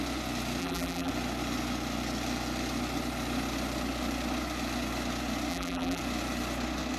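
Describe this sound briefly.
Woodland Mills HM130MAX portable bandsaw mill running steadily under power, its gasoline engine driving the band blade through a spruce log.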